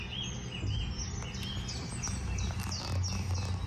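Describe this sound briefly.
Birdsong with many short, quick chirps, played from a bird video for cats through an Acer tablet's speaker, over a steady low hum.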